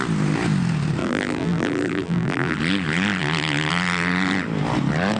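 Motocross dirt bike engines revving on a track, their pitch repeatedly rising and falling as the riders work the throttle and shift, with more than one bike overlapping.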